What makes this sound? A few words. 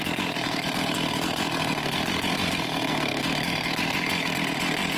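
chainsaw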